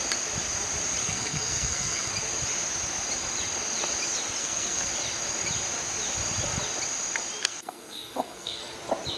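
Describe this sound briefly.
Countryside ambience: a steady high-pitched insect drone with scattered short bird chirps over an uneven low rumble.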